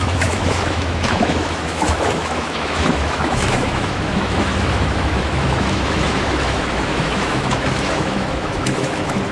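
Rushing river water around a kayak, a steady wash with scattered short splashes.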